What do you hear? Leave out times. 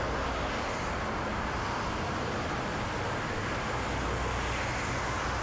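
Freeway traffic on rain-flooded lanes: cars and a semi truck passing at speed, their tyres hissing through standing water and throwing spray, over a steady low rumble.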